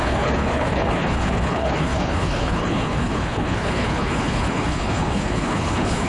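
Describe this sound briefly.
Busy city street ambience: steady traffic noise with passers-by talking.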